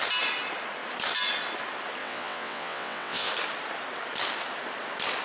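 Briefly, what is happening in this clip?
Taurus TX22 .22 LR pistol fired through an AliExpress fuel-filter suppressor, with standard (not subsonic) ammunition.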